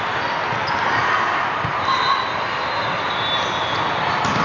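Volleyballs being hit and bouncing on a court, with sneaker squeaks over the steady din of many courts playing at once in a large hall. A sharper thump of a ball contact comes near the end.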